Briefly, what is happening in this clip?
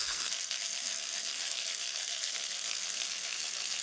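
Wooden Holy Week noisemakers, carraus (ratchet rattles) and matraques (clapper boards), whirled and shaken in a rapid, dense wooden clatter.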